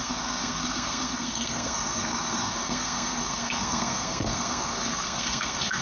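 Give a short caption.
Kitchen tap running steadily into a sink while paint-sprayer gun parts are rinsed under the stream.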